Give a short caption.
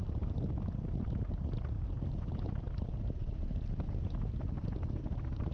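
Kawasaki KLR650 single-cylinder dual-sport motorcycle riding along a dirt track, its engine and road noise largely covered by heavy wind buffeting on the microphone.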